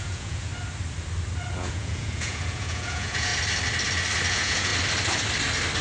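Steady low drone of a ferry's engines on the enclosed vehicle deck, with short creaks and squeaks from the lashed-down trucks shifting as the ship rolls in high waves. A stretch of hissing noise comes in partway through and fades before the end.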